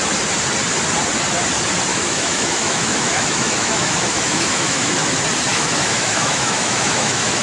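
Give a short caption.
A steady, even rushing noise that holds one level throughout, with no distinct events in it.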